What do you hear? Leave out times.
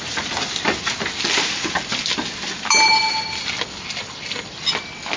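Goats feeding on fern fronds and leaves: steady rustling and crunching of foliage with scattered clicks and knocks.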